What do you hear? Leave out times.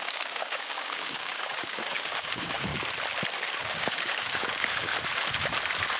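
Water from a pond aeration pump, sprayed into the air from a pipe and pattering back down like rain onto the open water in a hole in the ice.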